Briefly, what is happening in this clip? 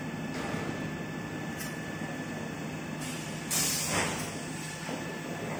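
Toilet paper and kitchen towel converting line running.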